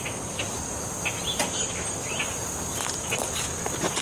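Footsteps on leaf-covered ground, a few scattered steps with sharper ones a little after three seconds and near the end, over a steady high-pitched insect trill.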